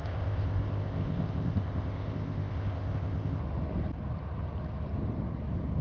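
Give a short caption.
Passing inland motor cargo ship's engine: a steady low rumble.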